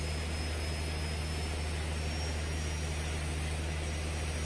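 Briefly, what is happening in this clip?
Electric hand grinder running steadily with a cup-shaped grinding bit on the tungsten carbide buttons of a borewell down-the-hole drill bit. Its high motor whine wavers up and down as the load changes.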